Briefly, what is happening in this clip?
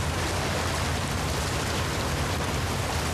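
Wind buffeting the microphone over choppy sea.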